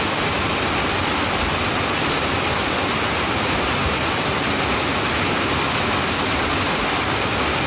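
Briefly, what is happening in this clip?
Heavy rain falling steadily on a tin roof, a dense even hiss that holds at one level throughout.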